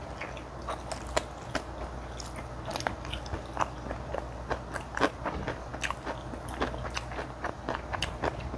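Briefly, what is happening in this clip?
Close-miked eating sounds: crunchy bites of yellow pickled radish and chewing of spicy mala xiang guo with noodles, made up of many short, crisp clicks and snaps.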